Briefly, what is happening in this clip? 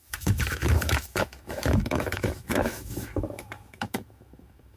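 Hands handling a car's alarm wiring harness and its plastic multi-pin connector.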